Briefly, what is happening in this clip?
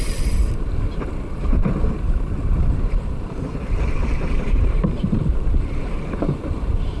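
Wind and water noise on the microphone of a small boat at sea: a steady low rumble with a few light knocks.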